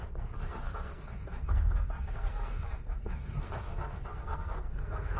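Pastel pencil scratching on pastel paper in quick, short repeated strokes, building up darker shading.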